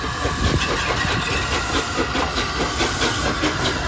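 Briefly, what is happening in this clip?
Steam locomotive Flying Scotsman, an LNER A3 Pacific, running past with its train, its wheels clattering over the rail joints and steam hissing. The sound grows louder as it comes close and fades as it draws away.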